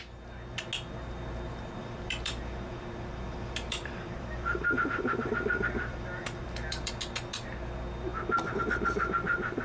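A young songbird calling: two stretches of a fast trill held on one pitch, one about four and a half seconds in and one near the end, with sharp clicks scattered between them.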